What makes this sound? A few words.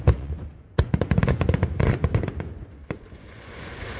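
fireworks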